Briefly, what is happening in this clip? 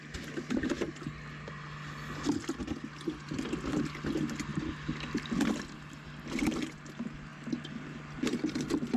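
Water glugging and splashing as it is poured from a plastic jerrycan into a plastic live-bait bucket, with knocks and scrapes from the plastic containers being handled.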